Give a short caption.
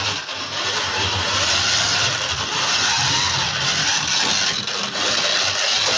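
Scalextric slot cars running on plastic track: small electric motors whining, rising and falling in pitch, with the cars rattling and scraping along the track.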